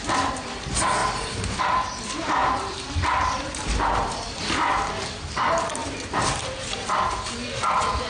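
A Siamese-type cat eating dry kibble, chewing in a steady rhythm of short sounds, a little more than one a second.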